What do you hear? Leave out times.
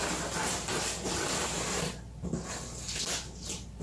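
Scissors cutting through the packing tape on a cardboard box: irregular scrapes, clicks and cardboard rustles.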